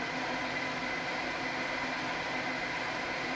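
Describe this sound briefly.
Schaublin SV-51 milling machine running at 300 rpm while a Wohlhaupter UPA3 boring head takes a 0.25 mm boring cut in a steel puck. A steady machine noise with a constant whine.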